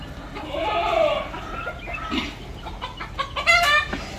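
Chicken calling: a drawn-out call that rises and falls about a second in, and a short, loud squawk near the end.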